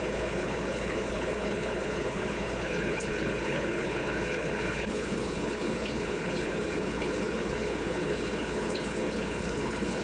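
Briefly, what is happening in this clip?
Battered eggplant deep-frying in a wok of hot oil, the oil bubbling and sizzling steadily, with a steady kitchen hum underneath.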